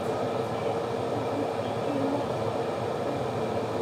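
Glass electric kettle heating water, giving a steady rumbling hiss. Small bubbles are forming on the bottom: the water is nearing the boil but not yet at a rolling boil.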